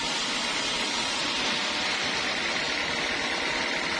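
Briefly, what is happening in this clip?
Vertical band sawmill running steadily while its blade rips lengthwise through a teak log to cut a board.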